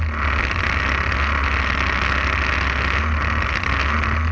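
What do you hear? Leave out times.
Small fixed-wing UAV's engine and propeller running steadily in flight, heard from an onboard camera with airflow rushing past.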